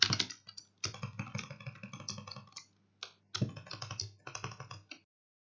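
Razer Huntsman Mini 60% keyboard: rapid, dense keypresses clacking in quick runs with brief pauses, cutting off suddenly about five seconds in.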